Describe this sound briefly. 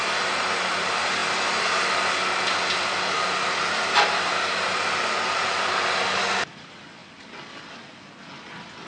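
Heavy construction machinery running steadily with a constant low hum, with scattered knocks and clanks.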